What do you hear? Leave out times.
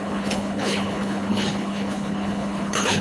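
Eating by hand from steel plates: a few light clicks and scrapes of fingers against the metal.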